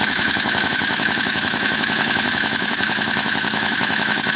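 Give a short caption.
Chinese V2 (V-twin) flame-licker vacuum engine running fast on both cylinders, with a quick, steady pop-pop from each side.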